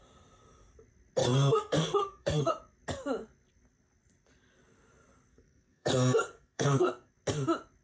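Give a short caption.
A girl's barking cough in a coughing fit.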